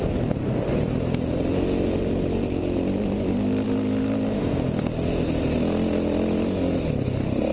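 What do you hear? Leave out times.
Dirt bike engine under way, revving up and easing off over and over, its pitch repeatedly climbing and falling as the rider rides on.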